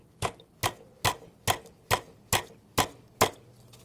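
Nine sharp, evenly spaced taps, a little over two a second, knocking a press-fit part loose on a Honda CBR650R motorcycle. The part is not bolted on and is being tapped until it pops off.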